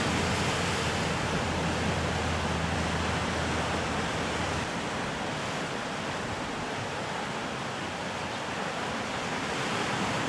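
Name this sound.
ocean waves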